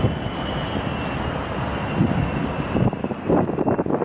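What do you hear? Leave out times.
Steady distant jet engine noise from airliners at the airport, including a Boeing 777 lining up for takeoff.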